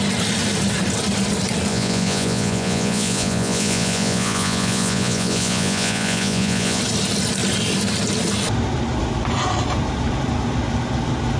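Tap water running full onto cherry tomatoes and basil leaves in a mesh strainer over a stainless steel sink as they are rinsed. The water sound cuts off abruptly about eight seconds in, leaving a steady low hum and a single light knock shortly after.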